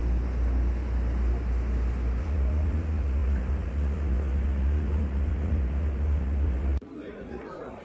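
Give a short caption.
Passenger boat's engine running steadily with a deep, constant drone, under an even rush of wind and water.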